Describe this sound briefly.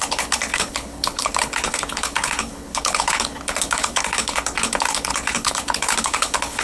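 Typing on a Dustsilver D66 65% mechanical keyboard with Gateron Brown tactile switches.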